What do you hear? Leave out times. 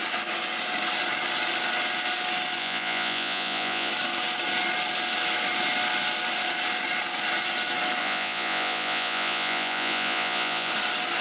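HH-65 Dolphin helicopter running steadily on the ground with rotors turning: a constant high turbine whine over the rushing rotor and engine noise, with no change in pitch or level.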